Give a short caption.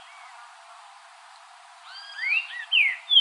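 Green-winged saltator (trinca-ferro) singing.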